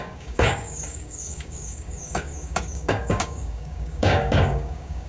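Wooden beehive frames knocking and clattering against a metal drum as they are lifted out of a steam wax melter, several sharp knocks with the two loudest close together near the end. A high wavering squeak starts about half a second in and lasts some two seconds.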